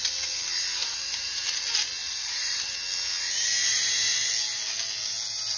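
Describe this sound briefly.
Ranvoo Go Go dual-head electric lint remover (fabric shaver) running with a quiet, steady motor whir.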